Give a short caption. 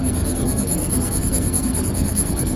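A 2B graphite pencil shading on paper: a soft, steady scratching of quick back-and-forth strokes laying down an even tone across a value strip.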